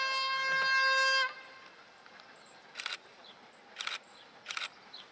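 Horn of an LDH1250 diesel-hydraulic shunting locomotive, held in one long steady blast as a greeting, cutting off about one and a half seconds in. A few brief sharp clicks follow.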